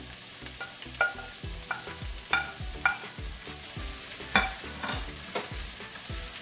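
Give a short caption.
Chopped onions sizzling as they go into hot oil in a nonstick frying pan and are stirred with a wooden spoon. The spoon gives a series of sharp knocks against the plate and pan.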